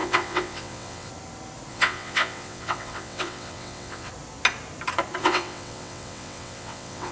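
Combination wrench tightening a new oxygen sensor into the exhaust: light metal clicks and ticks, about a dozen at irregular spacing and some in close pairs, as the wrench is worked on the sensor's hex.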